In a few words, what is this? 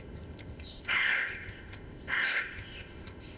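crow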